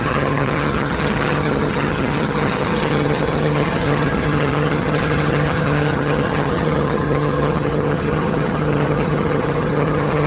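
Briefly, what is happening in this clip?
A 2022 Ski-Doo Renegade 600R's two-stroke engine running at a steady cruising speed under way.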